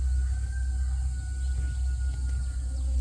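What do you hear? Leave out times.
Outdoor field ambience: a steady low rumble and a steady high hiss.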